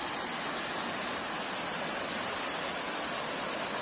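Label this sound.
river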